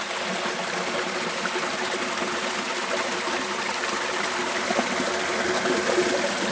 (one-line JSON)
{"title": "béal à Peypin d'Aigues - eau dans le béal", "date": "2017-07-19 11:30:00", "description": "l'eau s'écoule dans un béal qui traverse le village\nThe water flows in a béal which crosses the village", "latitude": "43.79", "longitude": "5.57", "altitude": "400", "timezone": "Europe/Paris"}